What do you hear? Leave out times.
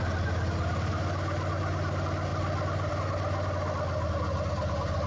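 Lifted mud truck engine running loud through a mud hole.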